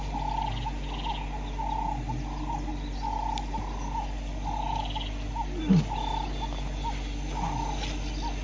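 A small animal calling in an even rhythm, a short call about every second and a half, with a short falling call about five and a half seconds in.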